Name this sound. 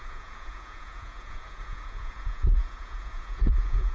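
camera handling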